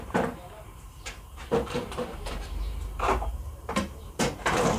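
A few short knocks and clicks from handling pliers and wire on a workbench, the loudest near the end.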